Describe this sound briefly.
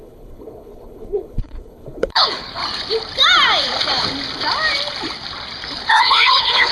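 Children splashing water in a swimming pool.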